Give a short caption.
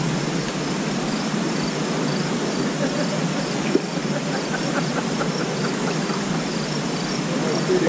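Crickets chirping in a steady run of short, evenly spaced high chirps, over a constant background hiss.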